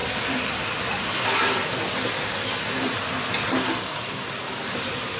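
Goat head pieces with onion and tomato sizzling in hot oil in a pressure cooker while a metal ladle stirs them. The sizzle is steady, with two short knocks or scrapes of the ladle, about one and three and a half seconds in.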